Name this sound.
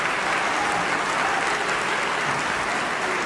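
audience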